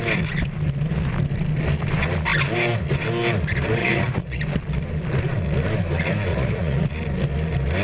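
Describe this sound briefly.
Stand-up jet ski engine at racing speed, heard from the craft's bow: its note rises and falls again and again as the rider throttles on and off through the turns, over the rush of water spray.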